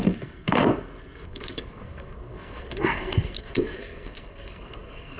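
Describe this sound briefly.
A Ryobi ONE+ cordless power tool buzzing as it cuts into the boat's old wooden trim, its pitch dipping and wobbling as it bogs under load.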